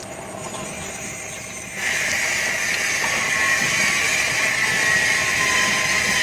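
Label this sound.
hiss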